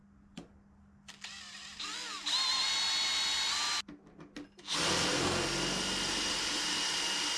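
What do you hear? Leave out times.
DeWalt cordless drill drilling a 6.3 mm (quarter-inch) hole through an aluminium section.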